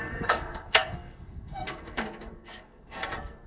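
Band-saw blade change on a Wood-Mizer LT15 sawmill: the steel band blade and wheel cover clank and scrape as the blade is worked off the wheels, with a series of sharp metallic knocks, the first few ringing briefly.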